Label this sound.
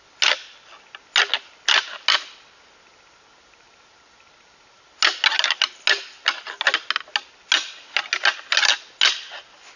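antlers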